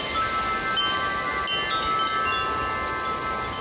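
Large tubular wind chime ringing in gusty wind, its tubes struck irregularly a few times so that several tones overlap and ring on, over a faint rush of wind.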